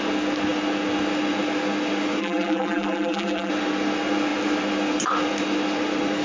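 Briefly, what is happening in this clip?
Spatula scraping bread dough down the sides of a kitchen robot's stainless steel bowl.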